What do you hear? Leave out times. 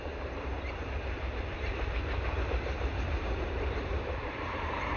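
CN Rail freight train of covered hopper grain cars rolling past, a steady low rumble with wheels rattling on the rails.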